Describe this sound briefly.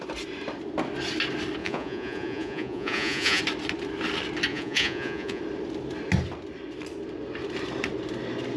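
Claw hammer driving nails through the metal ceiling molding into the wooden backer board.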